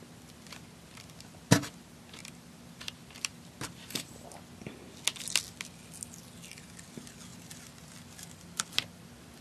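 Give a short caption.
Pointed wooden stick working on a sand art board's sticky adhesive sheet: irregular small clicks and crackles of the stick scraping and lifting the sheet.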